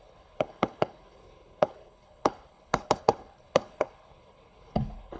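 Pen stylus tapping and clicking on a tablet screen while handwriting: about a dozen sharp, irregular clicks, with a soft low thump near the end.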